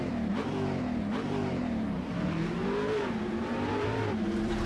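An engine revving, its pitch rising and falling in several quick swells, then holding a steadier note near the end.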